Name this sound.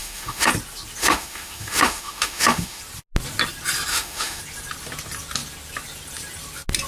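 knife chopping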